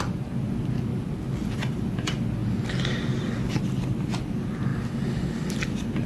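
A stack of trading cards being flicked through by hand, quiet: scattered faint clicks of card edges and two soft sliding swishes, about two and a half and four and a half seconds in.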